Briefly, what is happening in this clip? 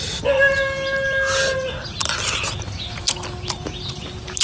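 Close-up eating sounds: a metal spoon clicking and scraping against a crab shell, sharp crunches and clicks, and slurping and chewing.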